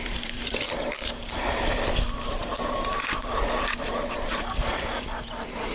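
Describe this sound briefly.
Electric poultry netting being handled: soft plastic rustling with a few sharp clicks as the net and its posts are pulled out and sorted, over a faint steady hum.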